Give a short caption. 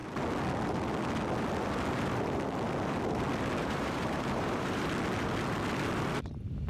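Car driving along a road: a steady rush of wind and tyre noise over the microphone.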